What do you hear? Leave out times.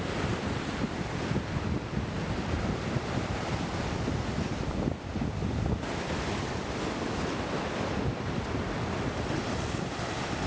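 Choppy waves breaking and washing over large shoreline rocks in a steady rush of surf, with wind buffeting the microphone.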